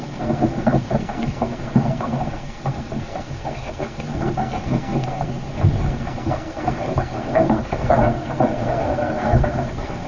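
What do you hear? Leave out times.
Underwater ambience heard through a submerged camera: a low rumble with scattered clicks and knocks.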